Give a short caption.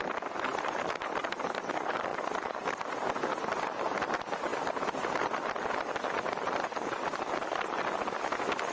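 Steady rushing wind and road noise from a moving vehicle.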